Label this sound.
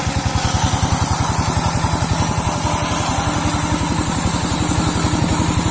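mower engine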